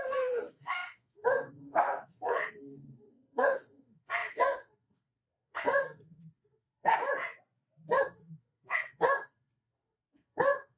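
A dog barking loudly and repeatedly: one longer, drawn-out call at the start, then about a dozen short, sharp barks at uneven intervals.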